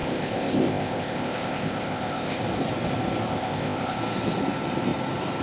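Stopped Oigawa Railway 16000 series electric train (ex-Kintetsu) idling at the platform: the steady hum and whir of its auxiliary equipment and rooftop air-conditioning units, with a faint steady whine.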